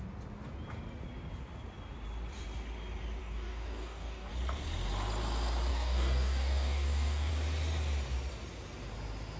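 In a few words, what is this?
vehicle traffic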